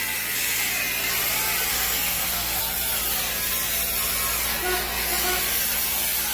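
Angle grinder with a thin cut-off wheel cutting steadily through sheet-metal car body panels.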